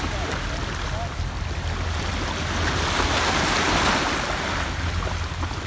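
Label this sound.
waves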